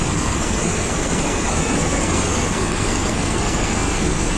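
Flash-flood torrent of muddy water rushing down a valley: a loud, steady, unbroken rush with no pauses or changes.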